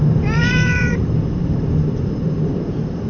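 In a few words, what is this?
cat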